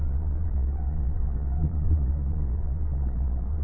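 Steady low rumble inside a car's cabin, the sound of the vehicle running while parked, with one dull thump about two seconds in.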